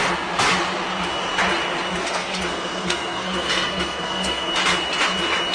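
Forging machinery running with a steady hum and a thin high whine, broken by short sharp bursts at irregular intervals: a few in the first second, then more from about four seconds in.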